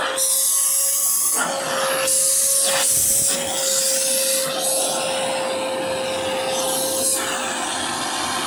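Vacuum cleaner running through a hose and nozzle: a steady whine under a rushing air hiss that surges louder a few times in the first few seconds as the nozzle is worked over a cat's fur, then runs evenly.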